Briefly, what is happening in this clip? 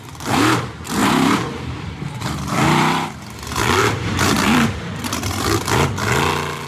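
Monster truck engines revving hard in repeated short bursts, the pitch rising and falling with each blip, with sudden breaks between bursts.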